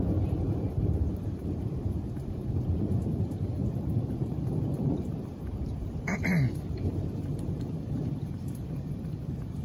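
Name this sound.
thunder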